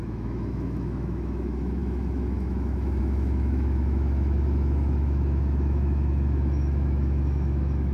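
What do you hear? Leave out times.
International ProStar's ISX Cummins diesel engine pulling under load.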